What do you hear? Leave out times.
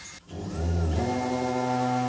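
Cordless drill motor whining under load in bursts as it works into the carbon-fibre wing flap and hatch.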